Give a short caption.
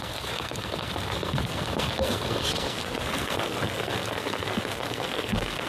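Steady rain falling, a dense patter of raindrops.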